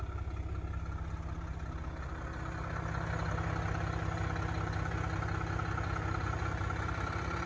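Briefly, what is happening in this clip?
A Mack MP8 inline-six diesel engine idling steadily.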